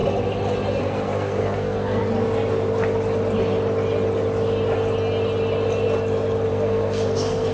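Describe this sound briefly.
Aquarium equipment humming steadily, with water trickling and splashing into the tank.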